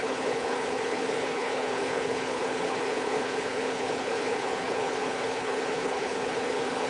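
LeBlond Makino RMC 55 CNC milling machine's spindle running free at speed, not cutting: a steady whirring hum with a constant tone, no change in speed.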